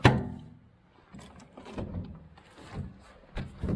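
Heavy metal case of a discarded Sharp microwave oven being tipped and turned over by hand. There is a loud thump just after the start, then several lighter knocks and clunks.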